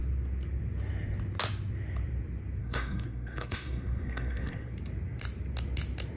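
Ruger LCR .38 Special revolver being dry-fired: sharp metallic clicks from its action, three single clicks spaced about a second apart, then a quicker run of clicks near the end. The trigger keeps locking up in dry fire and only works now and then.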